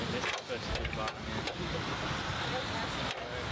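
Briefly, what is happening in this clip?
Background chatter of a group of people talking outdoors over a steady noisy bed, with scattered sharp knocks and clatter throughout.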